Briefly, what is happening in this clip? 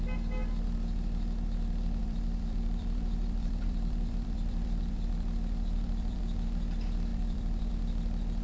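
Car engine idling steadily, heard from inside the cabin as a low, even hum.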